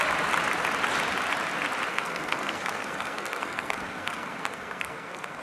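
Applause, many hands clapping, dying away steadily.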